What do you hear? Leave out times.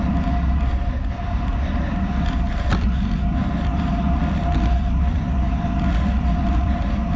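Wind buffeting the handlebar-mounted action camera's microphone, with tyre noise from a carbon-wheeled road bike rolling fast on asphalt at about 35–40 km/h. It is a steady, loud rush with a faint constant hum above it.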